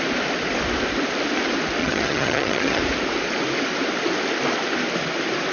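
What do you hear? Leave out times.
A river flowing: a steady rushing of water.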